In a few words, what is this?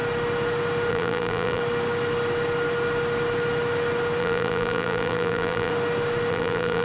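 machine hum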